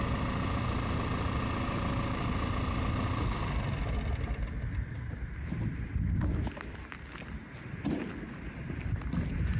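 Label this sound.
van engine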